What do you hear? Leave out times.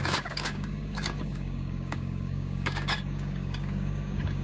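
Yanmar B14 mini excavator's diesel engine running under hydraulic load while its root-ripper tine tears through a birch stump's roots and soil, with repeated cracking, scraping and knocking of wood and dirt.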